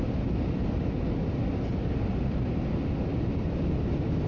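Steady road noise inside a moving car's cabin: a continuous low rumble of tyres and engine with no change in level.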